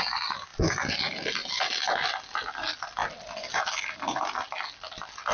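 Rice frying in a hot wok, a faint irregular crackling sizzle, with one sharp knock about half a second in.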